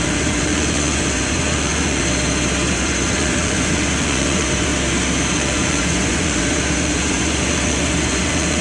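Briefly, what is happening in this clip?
Excavator diesel engine turning over on its starter with a steady drone, pushing fuel through the newly fitted injection pump to bleed the injector lines.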